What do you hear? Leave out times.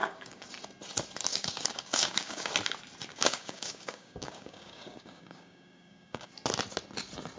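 Thin foil wrapper of a Kinder Surprise chocolate egg crinkling and tearing as it is peeled off by hand, in runs of crackly rustles.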